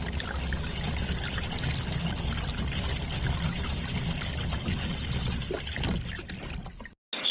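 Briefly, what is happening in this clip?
Miniature borewell drilling rig running: a steady low hum from its small drive motor with water splashing and trickling around the spinning drill bit in the casing pipe.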